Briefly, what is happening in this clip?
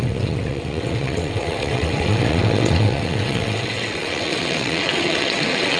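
JBL Bar 1300 soundbar playing a demo soundtrack.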